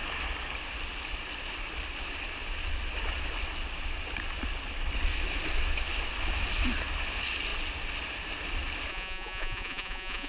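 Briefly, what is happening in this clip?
Rushing whitewater river: a steady hiss of moving water that swells and eases slightly, with a low, gusty rumble of wind on the microphone.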